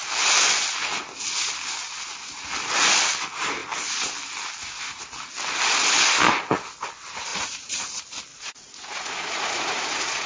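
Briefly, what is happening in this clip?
Soapy sponges squeezed by hand in thick lather: wet squelching and crackling foam in irregular bursts.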